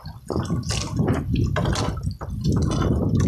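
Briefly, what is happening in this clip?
Wet gillnet being hauled by hand over the side of a small boat, water dripping and splashing off the mesh in many irregular small splashes.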